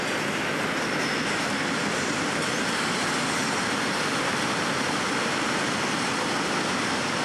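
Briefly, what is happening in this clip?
Freight train of tank wagons rolling past behind its locomotive, a steady rumble of wheels on rails that grows gradually louder.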